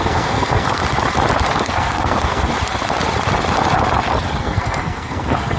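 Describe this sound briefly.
A vehicle on the move: its engine running under steady road noise, with scattered small knocks and bumps.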